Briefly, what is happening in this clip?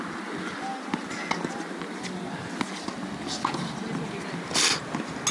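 Tennis racket striking the ball during a rally: sharp single pops.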